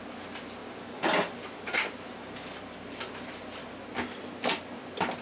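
A handful of short clicks and knocks, about one every half second to a second, the loudest about a second in, as kitchen items are handled on the countertop around a blender.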